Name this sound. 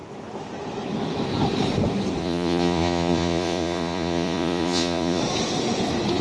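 train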